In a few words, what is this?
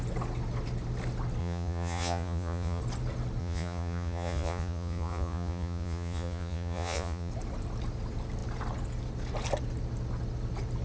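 hum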